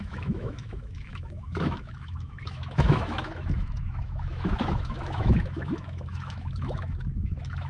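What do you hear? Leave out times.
Water lapping and sloshing against the hull of a boat sitting on the water, in irregular small splashes over a steady low hum.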